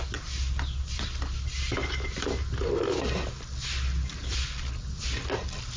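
A spoon clicking and scraping against a glass jar and a steel bowl as dried herbs and rice are spooned into a cooking pot: a run of light irregular clicks, with a sharper knock near the end.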